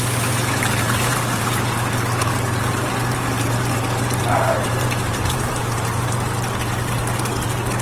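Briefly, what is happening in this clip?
Rainwater pumped from a boat pours from a hose into a plastic 5-gallon bucket, a steady splashing stream over a low steady hum.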